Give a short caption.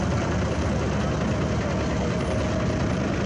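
A heavy dump truck's diesel engine idling close by, a steady, even engine noise that does not rise or fall.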